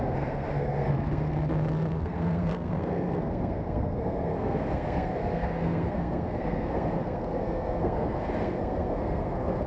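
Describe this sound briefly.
Suzuki GSX-R sport motorcycle engine running at speed, under a heavy, steady rush of wind on the microphone. The engine note climbs in steps and falls back several times as the rider accelerates and eases off through the bends.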